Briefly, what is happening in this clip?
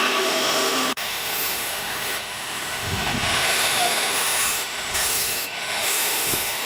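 Electric angle grinder cutting and grinding a steel knife blade. The motor whine sags and recovers as the disc bites into the metal, and the sound changes abruptly a few times.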